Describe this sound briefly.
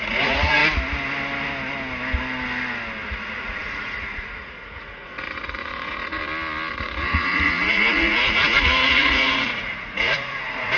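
Motocross bike engine revving hard and easing off again and again, its pitch climbing and falling several times as the throttle is opened and closed between corners, under a steady rush of wind on the onboard microphone.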